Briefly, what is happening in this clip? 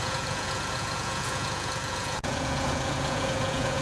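Tractor diesel engine running steadily under load, driving a trailer-mounted mustard-oil expeller.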